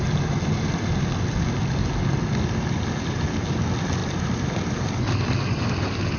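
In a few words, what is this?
ambient noise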